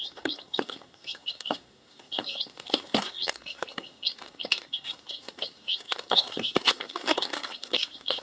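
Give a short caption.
A brood of day-old chicks peeping constantly, many short high-pitched peeps overlapping with no pause.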